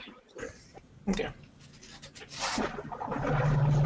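Background noise coming through remote participants' open microphones: a jumble of faint sounds that swells about three seconds in, joined near the end by a steady low hum.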